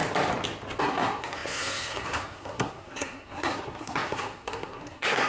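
Fingers picking and scratching at the cardboard door of an advent calendar box, with irregular small clicks and scrapes as the door is pried open; the sharpest click comes near the end.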